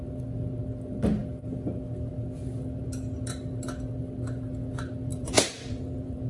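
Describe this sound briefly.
Several metal clicks and knocks as a cast-iron Atlas lathe tailstock is handled on a workbench and its handwheel and lock lever are worked.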